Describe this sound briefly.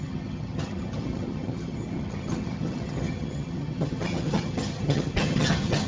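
Rajdhani Express train running along the track.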